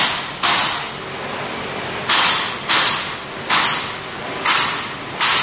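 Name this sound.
air hiss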